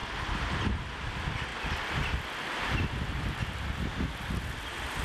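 Wind buffeting the microphone in irregular gusts over the steady hiss of passing city traffic.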